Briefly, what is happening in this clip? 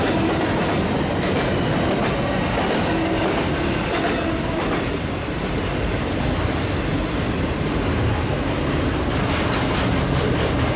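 Intermodal freight train's well cars and spine cars, loaded with containers and trailers, rolling steadily past with their wheels rattling on the rails.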